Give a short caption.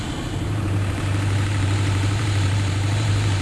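7.3L Powerstroke V8 turbo-diesel pulling under throttle, with a steady hiss from a boost leak between the turbo compressor housing and the X-pipe.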